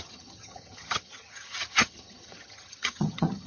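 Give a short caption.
Water splashing, trickling and dribbling in short, irregular bursts, with sharp clicks and knocks among them.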